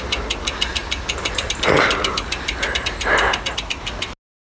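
Mountain bike's rear freehub ticking steadily, about seven clicks a second, as the bike is wheeled along. Two short breaths are heard over it, the louder one about two seconds in. The sound cuts off abruptly near the end.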